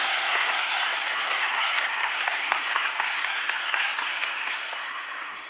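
Audience applauding, the clapping dying away gradually toward the end.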